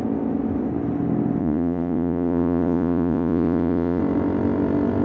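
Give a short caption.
Keeway Cafe Racer 152's single-cylinder engine running through an Akrapovic full exhaust with dB killer, heard from the rider's seat while riding.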